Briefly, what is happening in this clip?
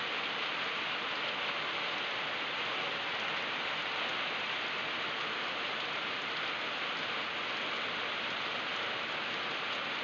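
Heavy rain falling steadily on a water-covered paved street and foliage: a dense, even hiss of rain.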